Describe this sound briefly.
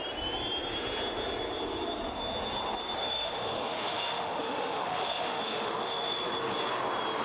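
NASA Shuttle Training Aircraft, a modified Gulfstream II jet with twin Rolls-Royce Spey turbofans, taking off.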